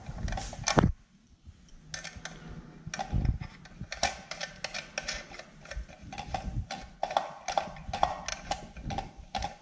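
Irregular light clicks and taps from handling a ring terminal on a car power inverter's DC input stud, as the terminal is turned on the stud and its plastic cover is fitted. There is a brief quiet pause about half a second in.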